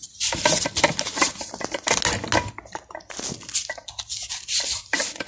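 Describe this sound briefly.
Handling noise from a hair dryer, its cord and its cardboard box being moved about: irregular rustling and scraping with scattered sharp knocks.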